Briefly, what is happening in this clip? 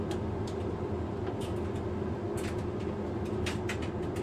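Hoover Link X Care condenser tumble dryer running mid-way through its Lingerie cycle: a steady hum of motor, fan and turning drum.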